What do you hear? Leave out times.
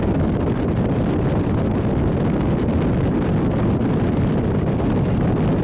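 Loud, steady wind rush on the microphone from a motorboat running at speed, with the boat's motor and hull noise mixed in underneath.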